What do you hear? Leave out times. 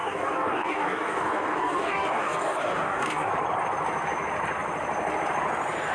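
An engine running steadily, with scattered knocks and clatter over it.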